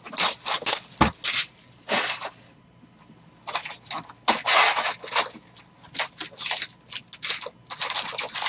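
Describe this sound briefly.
Foil wrappers of Topps baseball card packs being torn open and crumpled, in repeated bursts of crinkling and tearing separated by short pauses.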